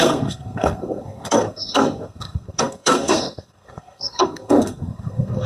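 Metal lock rods and latch handles of a truck's rear cargo-box doors clanking and clicking as they are unlatched, then both doors are swung open: a series of sharp metallic knocks with a few short squeaks.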